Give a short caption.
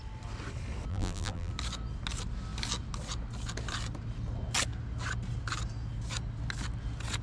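Steel brick jointer scraping along fresh mortar joints in quick, repeated short strokes.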